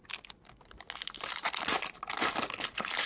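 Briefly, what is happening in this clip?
Foil wrappers of 2016-17 Panini Prizm basketball card packs torn open and crinkled by hand, one pack after another.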